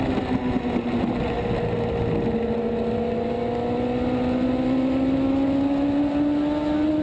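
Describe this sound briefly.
A race car's high-revving engine heard from onboard at full throttle.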